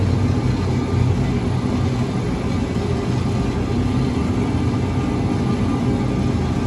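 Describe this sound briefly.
Elevator traction machine running with its brake drum turning: a steady low hum from the motor and sheave.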